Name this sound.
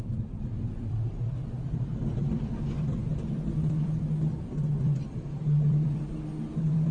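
vehicle engine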